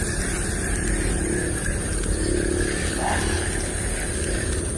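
Outdoor riverside ambience: insects droning steadily at a high pitch over a low, steady rumble of distant road traffic and motorbikes.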